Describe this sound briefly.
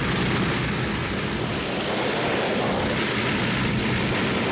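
Avro Lancaster's Rolls-Royce Merlin V12 engines running steadily during a ground engine run.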